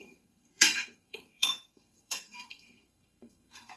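Metal spoon and fork clinking and scraping against a ceramic plate while eating: several sharp clinks, the loudest about a second in.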